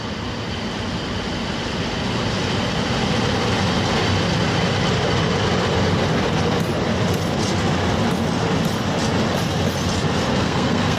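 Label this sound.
freight train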